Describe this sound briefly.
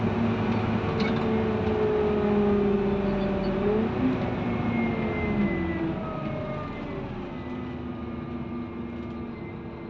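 Scania N230UD Omnidekka double-decker's five-cylinder diesel engine and driveline, heard from inside the passenger saloon as the bus is under way.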